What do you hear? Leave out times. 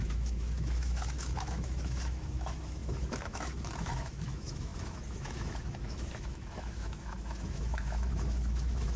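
A 4x4's engine running at low speed, heard from inside the cab, with frequent knocks and rattles of the body and suspension as it drives over a rutted dirt track.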